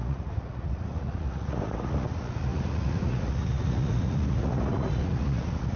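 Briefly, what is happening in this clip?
Wind rushing over the microphone of a camera carried in paraglider flight: a steady, heavy low buffeting with several brief louder gusts.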